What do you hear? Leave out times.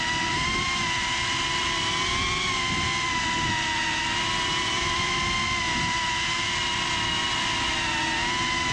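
GEPRC CineLog35 cinewhoop FPV drone hovering: its brushless motors and ducted propellers give a steady high whine that wavers slightly in pitch, with a rough rush of air from the props on the onboard camera's microphone.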